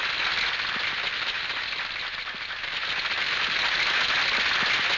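Sustained applause from a chamber full of assembly members clapping, dense and steady, swelling slightly a few seconds in.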